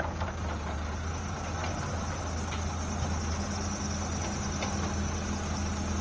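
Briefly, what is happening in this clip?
Diesel engine of a CAT hydraulic excavator running steadily while it loads rock into a dump truck.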